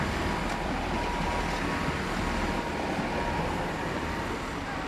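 A GWR Turbo diesel multiple unit passes close by at a level crossing, with a steady, loud rush and rumble of wheels on rail and its underfloor engines. The last carriage goes by near the end.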